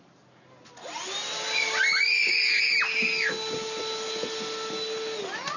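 A motor whine like a vacuum cleaner's spins up about half a second in, runs steadily and winds down near the end. A loud shrill sound rides over it for about a second, between one and a half and two and a half seconds in.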